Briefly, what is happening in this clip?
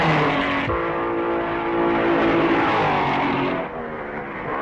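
1950s Grand Prix racing car engines running at high revs as cars go by, the pitch falling as they slow and rising again as they accelerate away.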